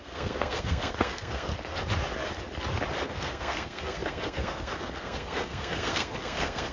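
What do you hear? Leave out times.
Wind buffeting the phone's microphone, a continuous rough rumble, with irregular knocks and rustles from handling throughout.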